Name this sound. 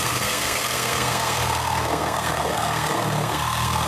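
jigsaw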